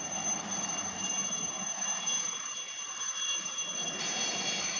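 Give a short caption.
Aérospatiale SA 315B Lama helicopter's Turbomeca Artouste IIIB1 turboshaft running with a steady high-pitched turbine whine over broad rotor noise as it hovers low and comes down to land.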